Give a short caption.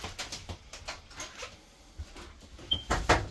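Handling and movement noise in a small room.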